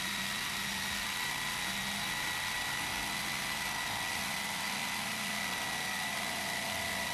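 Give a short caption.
DeWalt DW300-BR jigsaw on its lowest speed setting, its Starrett BU214 bi-metal blade sawing through a solid iron bar: a steady metal-cutting drone with a constant high tone.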